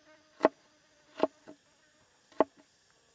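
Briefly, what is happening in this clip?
Large chef's knife dicing green bell pepper on a wooden chopping board.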